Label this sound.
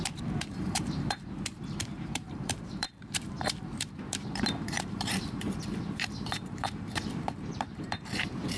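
spoon and mortar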